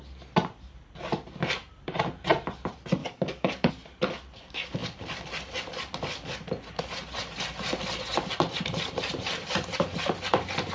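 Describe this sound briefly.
Putty knife stirring and scraping powdered wall filler with water in a mortar tub, mixing it toward a paste: a run of rapid, uneven scrapes with sharp knocks of the blade against the tub.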